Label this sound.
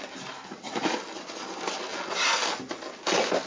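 cardboard box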